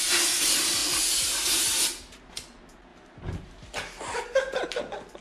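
Aerosol brake cleaner sprayed into an open differential housing: a steady hiss for about two seconds that stops abruptly. After it come quieter scattered knocks and clicks, one sharp click louder than the rest.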